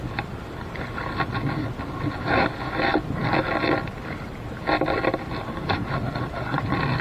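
Irregular scraping and rustling from hands on the fishing line and rod as a small bass is lifted out of the water onto the grassy bank, with a few sharper scrapes in the middle.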